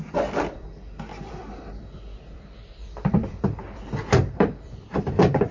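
Peugeot 307 plastic rear light unit knocking and scraping against the car's bodywork as it is pressed into place. Light rubbing at first, then a quick run of sharp plastic knocks and clicks in the second half.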